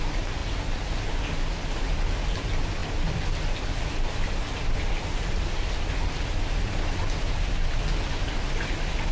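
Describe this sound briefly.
Steady light rain falling, an even hiss sprinkled with many small ticks of drops striking surfaces.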